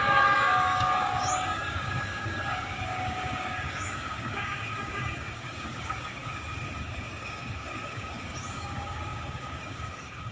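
Passenger train rolling away along the track, its rumble and wheel noise slowly fading, with a faint steady whine over it.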